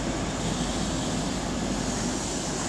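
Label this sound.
diesel train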